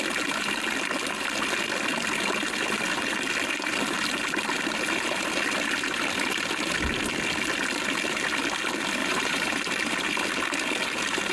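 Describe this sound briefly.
Water running from bamboo spouts onto a capybara's back and splashing into the shallow pool below.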